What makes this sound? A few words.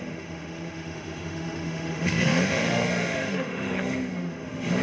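4x4 engine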